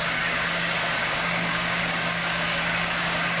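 Countertop blender running steadily, its motor giving a constant hum under a loud whirr as it purées curdled milk with margarine and salt into creamy requeijão; the spread is almost smooth, with a little more blending to go.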